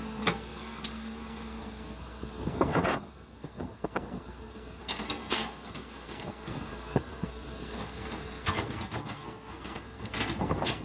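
Caterpillar 320 hydraulic excavator at work digging soil and loading a dump truck: its engine runs steadily under irregular clanks and scrapes of the steel bucket, with several louder rushes as loads of dirt pour into the truck bed.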